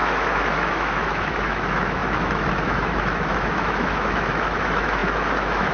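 A large hall audience applauding steadily, a dense unbroken clapping ovation from thousands of hands.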